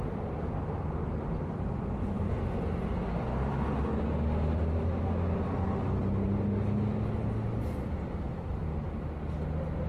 Modelia Occidental, Bogotá, Colombia - Av Cali, at 11.00am
Av Cali a las onces de la mañana avenida de tràfico pesado.